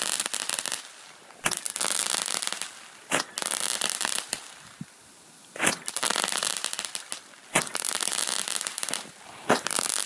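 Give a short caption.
A small consumer firework cake firing shot after shot.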